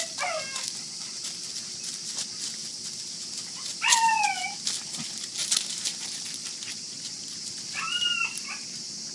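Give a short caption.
Kishu–Shikoku cross puppies, about 40 days old, giving short high yelps and whines while play-fighting.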